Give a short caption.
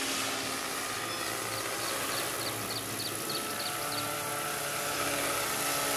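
Electric 450-size fixed-pitch RC helicopter with a direct-drive main rotor running in flight, its rotor whir growing louder as it comes close.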